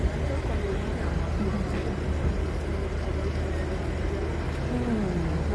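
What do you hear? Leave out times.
People talking over a steady low engine hum.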